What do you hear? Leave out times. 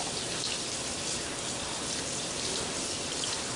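Kitchen faucet running.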